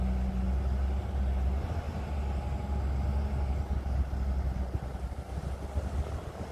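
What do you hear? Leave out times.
Mahindra 415 DI tractor's diesel engine revving as it pulls a trolley heaped with soil away, its pitch rising and falling. Later, the diesel engine of a Hyundai 210 hydraulic excavator running as it digs.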